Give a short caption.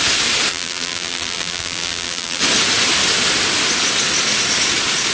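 Steady hiss of forest ambience.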